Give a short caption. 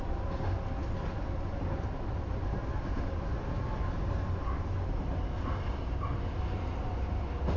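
Sanyo Electric Railway 3000-series electric train running, heard from inside the driver's cab: a steady low rumble of the running gear with a faint hum of tones, and scattered sharp clacks of the wheels over the rails.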